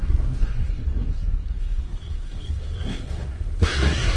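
Budapest M1 Millennium Underground metro car running, heard from inside the carriage: a steady low rumble from the wheels and running gear. Near the end a steady hiss comes in suddenly.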